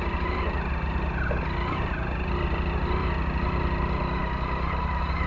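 Motorcycle engine running steadily under way over a rough dirt track, a low even rumble with no revving up or down.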